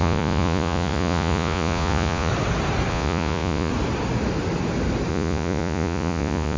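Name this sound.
rushing water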